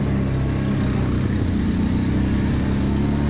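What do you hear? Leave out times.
ATV engine running under load as the quad drives along a dirt track. Its pitch rises and falls with the throttle several times, with a faint high whine at times.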